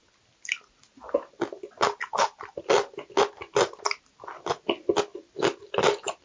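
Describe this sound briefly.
Close-miked eating of ramen noodles.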